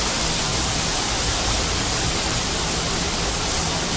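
Diced bottle gourd cooking in oil in a pan, giving a steady, even hiss as its moisture steams off.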